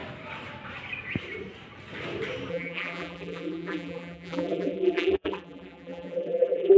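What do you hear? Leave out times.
Indian ringneck parakeet making soft, low murmuring chatter in short phrases while it nibbles at fingers.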